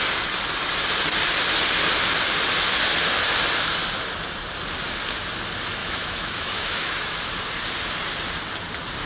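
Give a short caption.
Heavy rain and gusting wind of a nor'wester storm.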